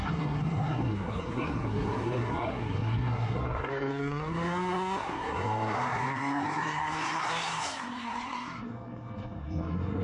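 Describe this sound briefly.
Modified cars accelerating hard past one after another, their engines revving in rising and falling pitch.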